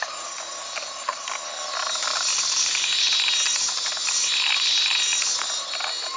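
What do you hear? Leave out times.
Roomba 870 robot vacuum at work, its sound fast-forwarded into a rapid clatter of clicks over hiss.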